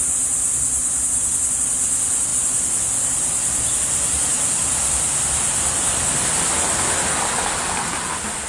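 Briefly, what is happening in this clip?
Street traffic: cars driving slowly past, their engine and tyre noise swelling and fading as each one goes by.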